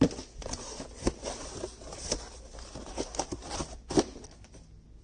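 Rummaging through a cardboard box: cardboard and paper rustling and crinkling, with irregular knocks and clicks as items are lifted out and set down.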